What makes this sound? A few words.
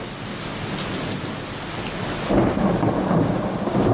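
thunderstorm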